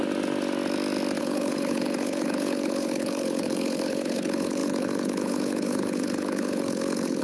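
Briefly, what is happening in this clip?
Two-stroke brush cutter engine with an expansion chamber exhaust. It runs steadily.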